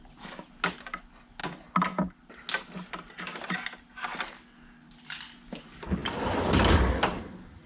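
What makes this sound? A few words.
object handling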